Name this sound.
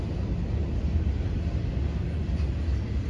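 train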